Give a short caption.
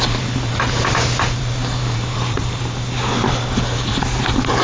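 Steady low hum of running aquarium equipment, such as an air pump or filter.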